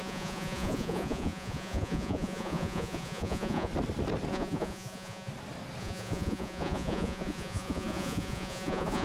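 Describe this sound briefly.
Wind blowing hard on the microphone: a loud, gusty low rumble that rises and falls.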